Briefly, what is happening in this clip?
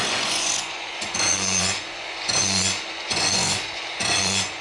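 A DeWalt DWE4119 variable-speed angle grinder cuts a stainless steel rod with an abrasive cut-off disc. It makes a long cut.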